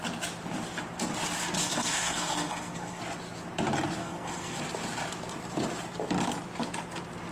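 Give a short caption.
A Rhodesian Ridgeback puppy chewing and pushing around a plastic container, the plastic crackling and crunching in irregular bursts.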